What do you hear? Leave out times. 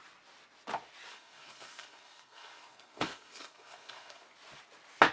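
Shoes being handled and set down on a tabletop: about five separate knocks.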